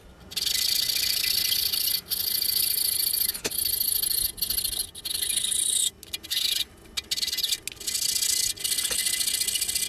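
Coping saw cutting a thin strip of wood: runs of rapid rasping strokes, each run about a second long, broken by short pauses.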